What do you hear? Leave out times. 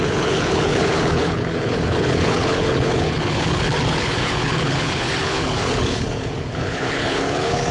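Motorcycle and motor scooter engines running as the bikes ride along, their pitch rising and falling with the throttle.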